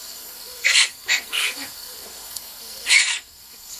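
Mame shiba puppy giving short, high-pitched barks: three in quick succession about a second in, then a louder single one about three seconds in.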